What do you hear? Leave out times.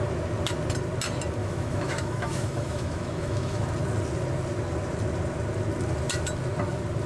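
Gopchang and vegetables sizzling as they are stir-fried in a hot pan, with irregular sharp clicks and scrapes of utensils against the pan over a steady low hum.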